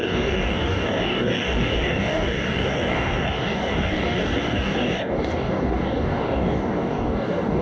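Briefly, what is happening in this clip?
Steady rushing outdoor ambience in an open-air stadium.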